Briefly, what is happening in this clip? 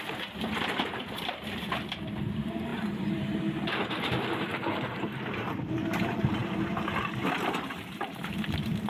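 SANY hydraulic excavator digging into a pile of broken quarry stone.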